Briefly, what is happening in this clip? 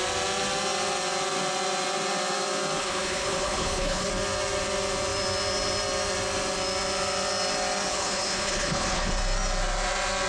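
Quadcopter drone's propellers buzzing steadily while it hovers carrying a baited fishing line.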